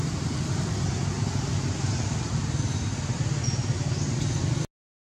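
Steady low rumbling noise, broken by a half-second gap of silence near the end.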